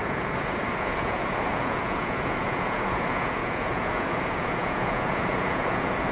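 Steady driving noise from a moving car: an even rush of road and wind noise with no changes.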